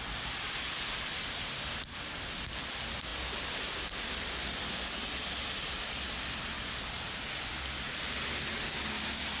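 Wind buffeting the microphone over a steady rushing hiss of rain and car tyres on wet road, with a couple of sharp clicks.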